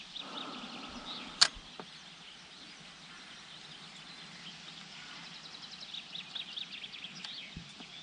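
A spinning-rod cast: the line hisses out for about a second and ends in one sharp, loud click about one and a half seconds in. After it a low steady background remains, with a repeated high trill now and then.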